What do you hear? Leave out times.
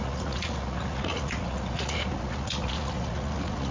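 Close-miked eating: crisp bites into breaded fried chicken fillet and chewing, heard as many short sharp crackles scattered through, over a steady low hum.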